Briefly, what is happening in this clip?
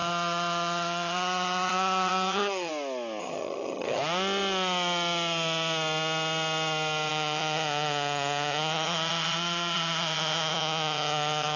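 Pipe-ported Stihl 026 two-stroke chainsaw with an Ironhorse expansion-chamber pipe, running flat out while cutting through a ginkgo log, holding a steady high pitch through each cut.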